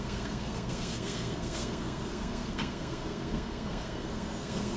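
Steady low background rumble, with a few faint short clicks.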